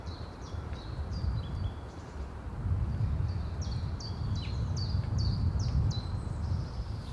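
Songbirds singing: a run of short, high notes that slide downward, several a second, busier in the second half, over a steady low rumble.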